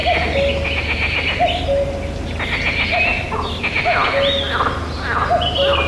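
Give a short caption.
Wild birds chirping and singing, many quick high chirps and trills, with a low call repeating at an even pace under them.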